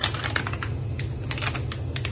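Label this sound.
kitchen utensils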